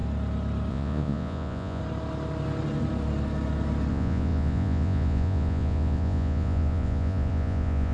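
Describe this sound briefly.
Mustang skid steer's engine idling steadily.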